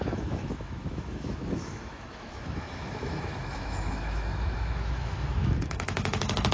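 Diesel box truck driving slowly past with a steady low engine rumble. About six seconds in, a louder engine sound with a rapid, even throb takes over.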